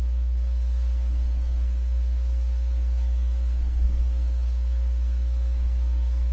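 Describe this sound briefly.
A steady low hum with a few faint higher tones above it, unchanging throughout.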